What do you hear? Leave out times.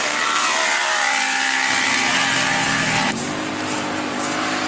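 Side-by-side UTV engines revving hard as they race.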